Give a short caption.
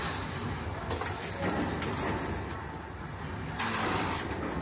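Automatic paint roller frame handle and cage assembling machine running, a continuous mechanical clatter with several short bursts of hissing noise.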